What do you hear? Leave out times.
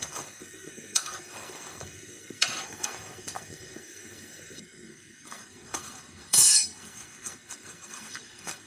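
Metal utensils knocking and clinking against a flat iron griddle (tawa) while roti cooks on it, over a steady low background noise.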